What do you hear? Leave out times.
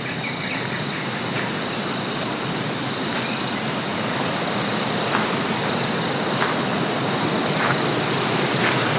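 Insects calling in a rainforest: a high chirp that pulses on and off in a steady, regular rhythm.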